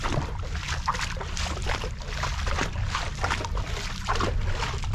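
Footsteps splashing and squelching through ankle-deep water and wet sand of a shallow creek bed, an uneven run of sharp wet slaps over a low rumble.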